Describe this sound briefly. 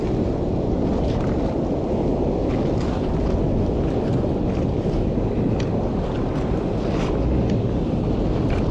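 Steady wind buffeting the microphone, with choppy sea water splashing against a fishing kayak's hull.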